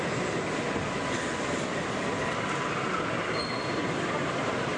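A model railway goods train running along the track, making a steady rolling noise of wheels on rail.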